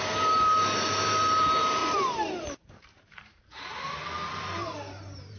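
Cordless stick vacuum cleaner running with a steady high motor whine, then switched off about two seconds in, the whine falling in pitch as the motor spins down.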